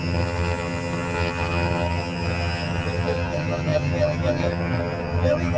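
A 4x4's engine revving under load as it climbs a rutted mud track, its pitch swelling up and dropping back several times.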